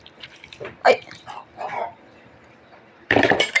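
Green jelly sliding and plopping wetly out of a plastic tub into a bowl of creamy salad mix, with scattered soft clicks, then a quick run of clattering near the end.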